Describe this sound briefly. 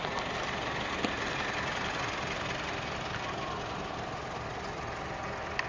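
Diesel engine idling steadily, with a few short sharp clicks scattered through.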